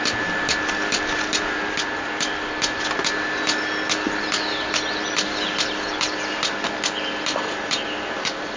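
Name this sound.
ambience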